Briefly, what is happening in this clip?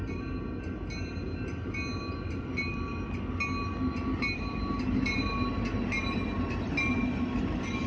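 Union Pacific diesel freight train passing close by.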